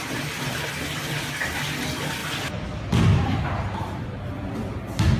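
A steady rushing hiss that stops a little under three seconds in, followed by two heavy thuds about two seconds apart.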